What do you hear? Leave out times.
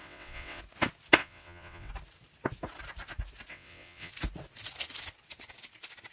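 Small metal parts of a Carcano rifle being scrubbed and scraped by hand to clean off rust and grime after boiling: scratchy scrubbing strokes with frequent sharp clicks and taps of metal.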